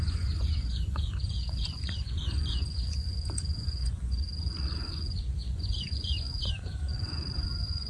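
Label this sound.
insect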